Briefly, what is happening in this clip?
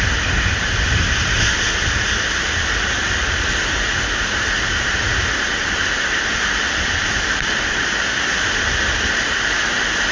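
Waves breaking on a sandy sea shore as a steady wash of surf.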